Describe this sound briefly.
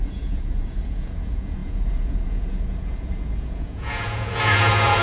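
Freight train passing with a low, steady rumble and a single click.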